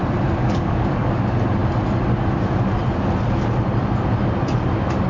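Steady low drone of an Airbus A380 cabin in cruise: engine and airflow noise heard from inside the first-class suite, with a few faint light clicks.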